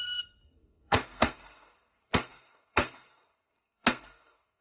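A shot timer beeps once, then a Sig P322 .22LR pistol fires six shots in three pairs, each pair more widely spaced than the last: about a quarter second apart, then a half second, then nearly a second, pacing the shooter from fast to slow.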